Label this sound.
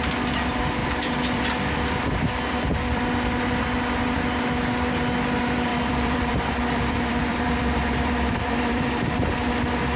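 concrete mixer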